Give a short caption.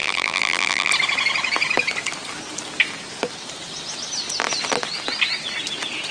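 Spring rain falling in a forest, heavy drops ticking and pattering irregularly over a steady hiss. Songbirds sing through it.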